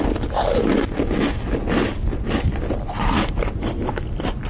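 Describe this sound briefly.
A person biting and chewing desserts close to the microphone: crisp crunches from red velvet sandwich cookies mixed with softer, moist chewing of cake, in irregular bursts with no talking.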